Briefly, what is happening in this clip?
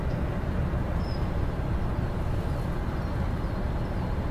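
Steady low rumble.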